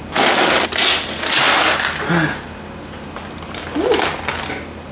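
Plastic snack wrapper crinkling and tearing as it is pulled open. The sound comes in a few rough bursts starting about half a second in and lasting about two seconds.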